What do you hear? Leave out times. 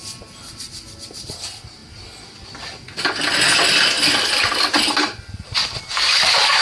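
Chalk-covered hands rubbing and slapping together in quick, even strokes.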